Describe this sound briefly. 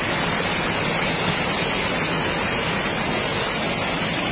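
Storm runoff rushing and cascading over rocks and landslide debris, a steady, unbroken rush of water.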